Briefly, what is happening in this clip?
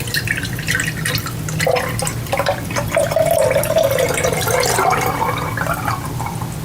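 Warm clarified spiced butter (niter kibbeh) pouring from a pot through a metal mesh strainer into a glass jar.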